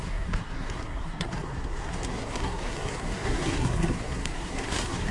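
Inline skate wheels rolling over rough, cracked asphalt: a steady low rumble with scattered sharp clicks as the wheels cross cracks and joints.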